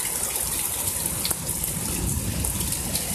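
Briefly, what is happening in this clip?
Heavy rain pouring down in a storm: a steady hiss of falling drops with water gushing.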